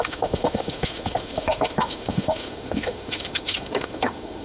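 Wooden spatula stirring and scraping sliced mushrooms around a cast iron skillet: a quick run of clicks and taps against the pan that stops about four seconds in.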